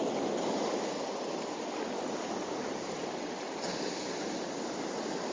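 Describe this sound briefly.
Steady wash of sea surf, with wind.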